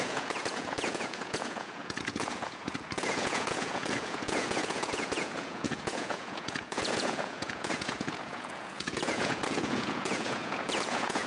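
Fireworks going off: a dense, rapid string of sharp cracks and bangs with a crackle between them, from shells and comets launching and bursting.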